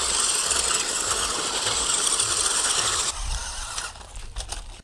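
Toy RC car's electric motor and plastic gears running, a steady rattling whir that cuts off about three seconds in. A brief loud burst comes near the end.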